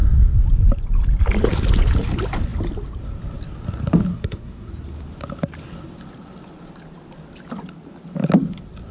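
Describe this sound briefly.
Water splashing right beside a plastic fishing kayak as a just-released largemouth bass swims off.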